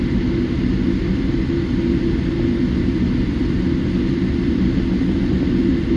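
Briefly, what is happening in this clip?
Steady cabin noise inside a Boeing 787-8 airliner: the engines and airflow make a constant low rumble with a steady hum.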